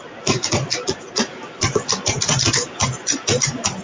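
A stylus tip tapping and scratching on a pen tablet while words are handwritten: faint, quick, irregular clicks, several to the second.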